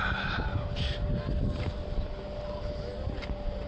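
Wind buffeting the microphone while skiing, a low rumble that comes in uneven gusts. A brief voice sounds at the very start.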